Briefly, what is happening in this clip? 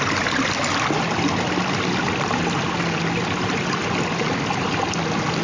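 A small shallow stream rushing and burbling steadily around concrete blocks.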